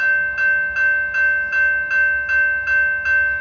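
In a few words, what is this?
train horn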